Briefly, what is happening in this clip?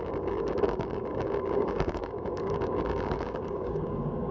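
Steady rush of wind over the microphone and tyre noise on asphalt during a fast road-bike descent.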